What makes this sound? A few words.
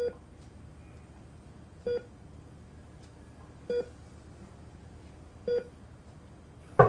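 patient monitor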